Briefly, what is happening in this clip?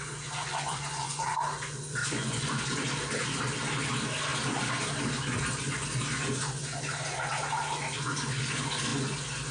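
Chopped vegetables sizzling in a large skillet, a steady hiss.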